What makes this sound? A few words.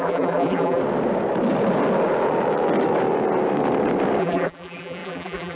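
aircraft engine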